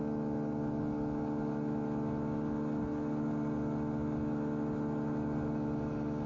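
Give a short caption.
Motorboat engine running steadily at speed, a constant drone with fixed tones, over the rush of water and spray along the hull.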